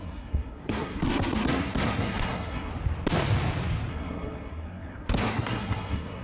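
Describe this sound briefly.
Aerial firework shells bursting.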